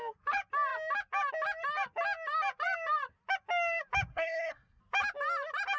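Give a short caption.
Canada geese honking as a flock flies in toward the decoys, mixed with hunters' goose calls blown in answer.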